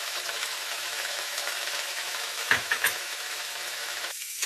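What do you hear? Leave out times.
Chopped onion-flower stalks sizzling steadily as they fry in a nonstick pot, stirred with a wooden spatula.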